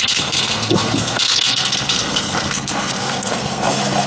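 Small puppy scrambling through grass while nosing a large inflatable ball along: irregular rustling, scuffing and light knocks of paws and ball, loudest about one and a half seconds in. A faint steady low hum sets in about one and a half seconds in.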